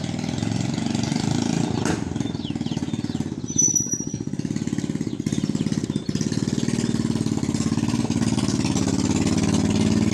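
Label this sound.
chick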